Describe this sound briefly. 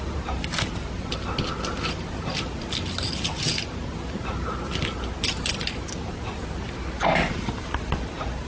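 Clear plastic parts bag crinkling as it is handled and emptied, with small screws, nuts and washers clicking and clattering onto a table.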